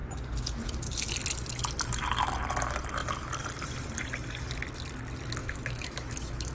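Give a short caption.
Hot water poured in a thin stream into a ceramic mug holding a tea bag, trickling and splashing.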